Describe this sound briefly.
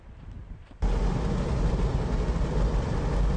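An SUV driving past on a dirt track.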